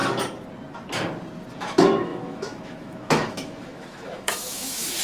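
Four sharp knocks as raw beef is handled and set down on a cutting board. About four and a half seconds in, a steak starts sizzling on a hot flat-top griddle with a steady hiss.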